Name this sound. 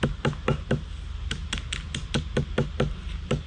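knocking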